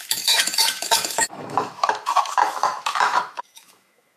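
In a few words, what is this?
spoon and bowl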